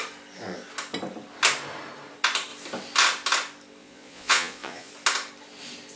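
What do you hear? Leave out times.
Scattered sharp clicks and light knocks, about nine in all, from hands, a plastic spoon and a wooden high-chair tray being handled while a baby is fed. A faint steady hum sits underneath.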